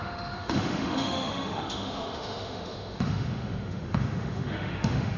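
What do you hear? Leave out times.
Basketball being bounced and played on a hard indoor court, with repeated sharp thuds of the ball, short high sneaker squeaks and players' indistinct voices, all echoing in a large gym hall.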